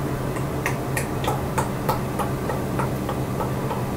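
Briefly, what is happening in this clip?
Olive oil being poured slowly from a glass bottle into a plastic measuring jug.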